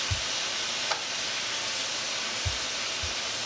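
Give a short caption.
Bowfin fillets and mushrooms sizzling on a Blackstone flat-top griddle, a steady hiss, with a click and a few soft low thumps.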